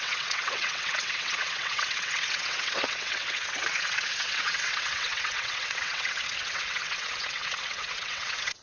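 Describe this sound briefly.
Trout pieces frying in a small pan on a camp stove: a steady, even sizzle, with a few light clicks of metal tongs against the pan as the fish is turned.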